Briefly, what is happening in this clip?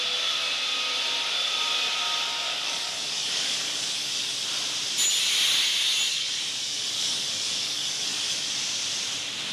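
Steel rolling mill for TMT bars in operation: a loud, steady hiss with machinery noise from the roller line carrying hot bars.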